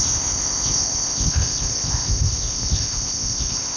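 Steady high-pitched insect drone from the trees, with short falling bird chirps repeating every half second or so. A few soft footsteps fall in the middle.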